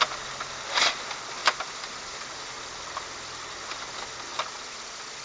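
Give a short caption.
Inside the cab of a 4x4 driving slowly along a rough off-road track.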